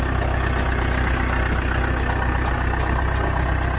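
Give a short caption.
Vintage tractor engine running steadily at idle, a low, even engine note.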